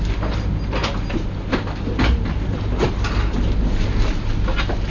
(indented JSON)
{
  "title": "frankfurt a. main, bergerstr, drugstore",
  "date": "2010-06-18 19:14:00",
  "description": "inside a busy drugstore in the morning time\nsoundmap d - social ambiences and topographic field recordings",
  "latitude": "50.13",
  "longitude": "8.71",
  "altitude": "128",
  "timezone": "Europe/Berlin"
}